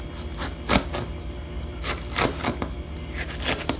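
Chef's knife slicing a jalapeño pepper into rings on a plastic cutting board: crisp cuts, each ending in a light tap of the blade on the board, at an irregular pace of about two a second.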